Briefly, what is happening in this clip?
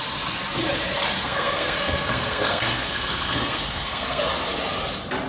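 Steady background hiss with a few light clinks of a serving spoon on plates.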